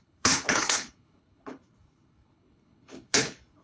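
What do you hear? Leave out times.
Wire strippers snipping and pulling insulation off electrical cable at a switch box: scattered small clicks.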